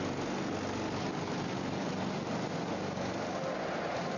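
Engines of several go-karts running together as the pack pulls away from the start grid and drives off around the track.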